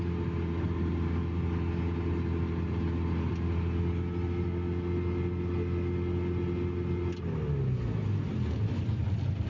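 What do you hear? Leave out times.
Rans S6ES Coyote microlight's engine idling steadily, heard from the cockpit.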